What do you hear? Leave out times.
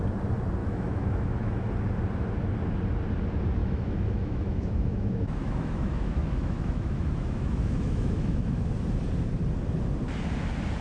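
Sea surf: waves breaking and white water rushing, with wind buffeting the microphone. The steady noise changes character abruptly a few times, turning brighter or duller.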